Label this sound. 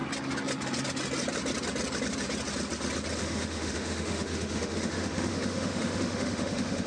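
aircraft engine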